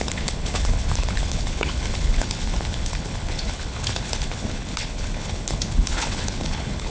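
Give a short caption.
Brush burning where the lava flow has reached it, giving irregular sharp crackles and pops over a low background rumble.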